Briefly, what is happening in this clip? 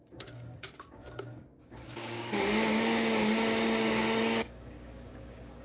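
Blender running a smoothie: a few clicks and knocks.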